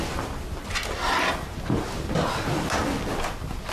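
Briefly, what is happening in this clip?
Handling sounds on a sofa: rustling cushions and clothing and irregular soft thunks as a phone is put down and a laptop is lifted onto the lap.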